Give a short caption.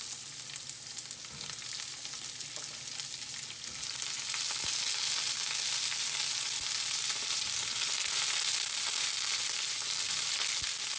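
Sliced ivy gourd (tindora) sizzling in hot coconut oil over a mustard-seed, lentil and curry-leaf tempering as the pieces are tipped into the pan and stirred.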